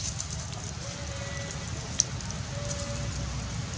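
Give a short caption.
Outdoor ambience: a steady low rumble with a few faint, short, high-pitched chirps and some soft clicks scattered through.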